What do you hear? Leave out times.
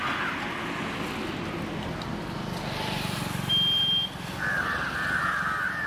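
Road traffic passing.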